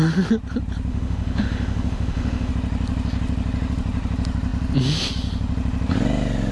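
Aprilia Shiver 900's V-twin engine running steadily while the motorcycle is ridden, its note changing about six seconds in.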